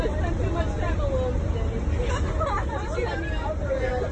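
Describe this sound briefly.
Steady low rumble of a moving school bus heard from inside the cabin, under the overlapping chatter of many passengers.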